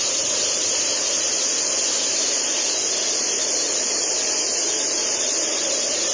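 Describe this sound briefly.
Compressed-air top-load spray gun hissing steadily as it sprays diluted paint.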